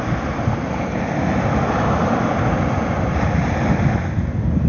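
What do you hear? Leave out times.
Small waves breaking and washing up a sandy beach.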